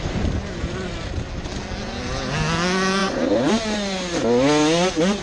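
85cc two-stroke motocross bike engine revving under race load, its pitch climbing and then dropping sharply several times, most steeply about three and four seconds in.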